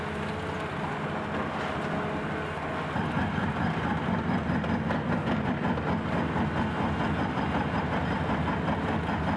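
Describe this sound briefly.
A high-reach demolition excavator (Etec 888) working under load, its diesel engine and hydraulics running steadily.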